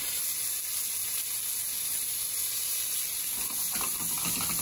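Plaice fillets sizzling in olive oil in a hot frying pan after being flipped: a steady, even hiss.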